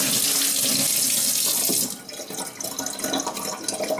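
Kitchen tap running, the water splashing over a knife blade and into a stainless-steel sink as the knife is rinsed clean of whetstone slurry. The tap shuts off about two seconds in and the water noise stops sharply.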